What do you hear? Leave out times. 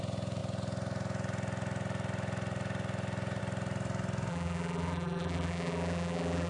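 Kubota GS280 single-cylinder petrol engine running at full throttle, driving a high-pressure water pump, with the hiss of the water jet.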